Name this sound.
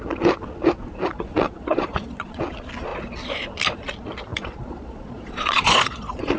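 chewing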